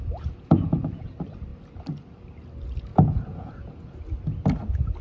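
A small boat being paddled up to a dock: three sharp paddle splashes or knocks, spaced a second or two apart, over a low rumble of water and wind on the microphone.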